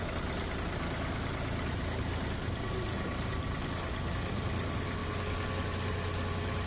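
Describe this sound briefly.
New Holland farm tractor's diesel engine running steadily with a deep, even hum as it drives along a rocky dirt track, heard close up from the driver's seat.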